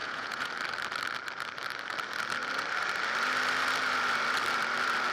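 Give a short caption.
360 sprint car's V8 engine at racing speed, heard from the onboard camera over a steady loud hiss.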